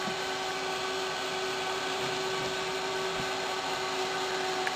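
Small electric fan motor running steadily: a constant hum over a soft rush of air.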